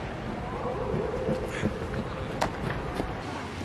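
A baseball smacking into a leather glove once, a single sharp pop about two and a half seconds in, over a steady low background noise of the large indoor hall.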